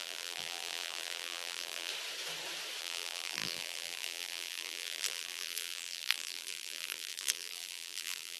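Steady outdoor background hiss with a few faint clicks and short chirps scattered through it.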